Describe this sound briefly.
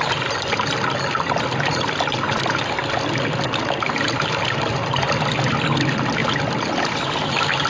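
A thin trickle of water falling off a rock ledge into a shallow pool: a steady splashing with many small droplet splashes.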